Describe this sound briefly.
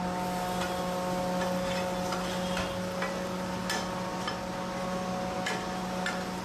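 A metal spatula clicking and scraping on a large flat iron griddle as chopped meat and peppers are stir-fried.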